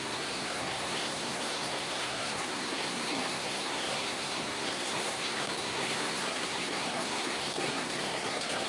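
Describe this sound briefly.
Heavy rain falling steadily onto floodwater and garden foliage: an even hiss of rain with many small, sharp drop hits scattered through it.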